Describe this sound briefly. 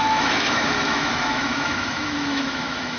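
Draft inducer motor of a 90%+ condensing gas furnace running with a steady whine.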